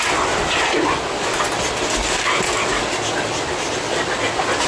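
A dog whimpers briefly about a second in, after a short sharp noise at the start.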